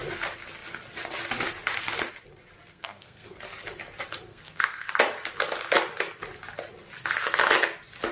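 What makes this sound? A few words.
bubble wrap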